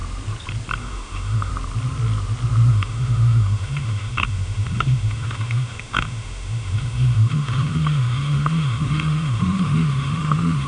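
Muffled underwater sound from a camera being pulled through the water on a fishing line: a low, wavering rumble with scattered sharp ticks.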